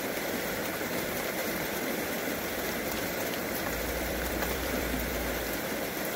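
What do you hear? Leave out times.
Steady rain falling, an even hiss with scattered faint drop ticks.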